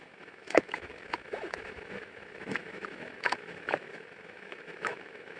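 A young Australian magpie bathing in a shallow puddle of soapy water, flicking and splashing the water in short, irregular splashes, about eight of them.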